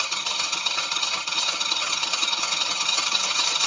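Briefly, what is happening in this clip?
Wilesco D6 model steam engine, a single oscillating brass cylinder, set going by a flick of the flywheel.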